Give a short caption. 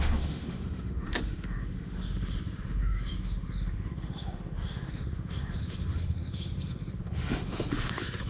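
Handling noise from a fishing rod and spinning reel while a lure is retrieved.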